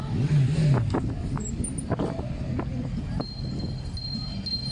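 Town street ambience: a steady low rumble with scattered knocks and a brief low rise-and-fall about half a second in. From about three and a half seconds in, a high ringing tone with quick repeated chimes joins it.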